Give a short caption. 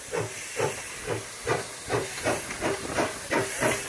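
Narrow-gauge steam tank locomotive starting away with its train.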